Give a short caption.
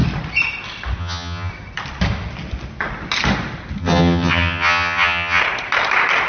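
Table tennis rally: the ball clicking back and forth off the rackets and table, with sneakers squeaking and thudding on the hall floor as the players move.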